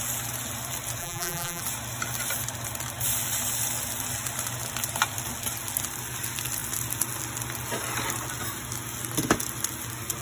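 Steady low mechanical hum, with a few light clicks, the loudest about nine and a half seconds in.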